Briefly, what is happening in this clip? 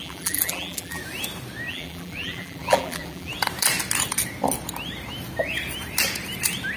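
Peacock eggshell being cracked and picked apart by hand: scattered sharp cracks and crackles of breaking shell. Birds chirp in the background.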